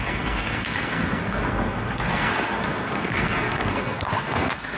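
Ice skate blades scraping and carving across rink ice in a steady hiss, with several sharp clacks in the last second or so.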